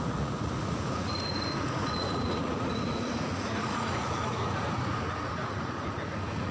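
Steady rushing background noise, like distant road traffic, with no clear single event; three short high tones sound about one and a half to three seconds in.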